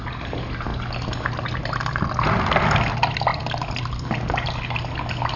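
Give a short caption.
Engine coolant trickling from the drain bolt hole of a Honda NT700V into a drain pan already holding coolant: a steady splashing patter of liquid into liquid, as the cooling system drains slowly toward empty.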